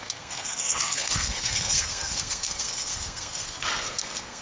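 Crackling, rustling steps through dry grass, with many short clicks and a low thump about one and a half seconds in.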